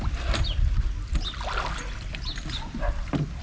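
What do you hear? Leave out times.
A homemade boat built from halved plastic drums knocking and bumping as people settle in and paddle it on the water: scattered knocks over a low wind rumble on the microphone.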